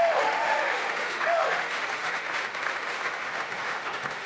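Audience applauding after a band-member introduction, with a couple of short calls from the crowd in the first two seconds; the clapping dies down toward the end.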